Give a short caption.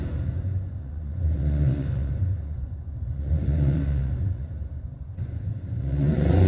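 1977 Chevrolet Camaro Z28's V8 running rough just after starting, revved in about a dozen throttle blips that rise and fall in pitch between low running.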